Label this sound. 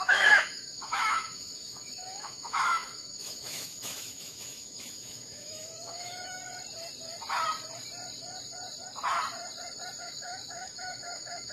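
junglefowl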